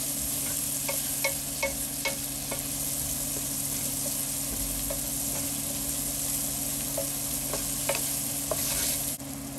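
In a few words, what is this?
frying food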